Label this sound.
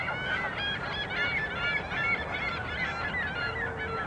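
goose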